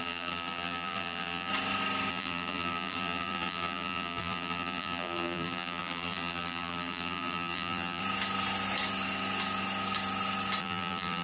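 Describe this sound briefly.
Milking machine running while a cow is milked: its vacuum pump drones steadily.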